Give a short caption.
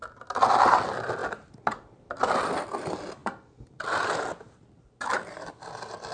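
Steel notched trowel scraping and spreading thin-set mortar across a wooden subfloor in repeated strokes of uneven length.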